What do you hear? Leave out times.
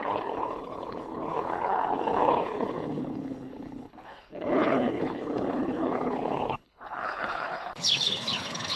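Cougar calling: two long pitched calls and a short third.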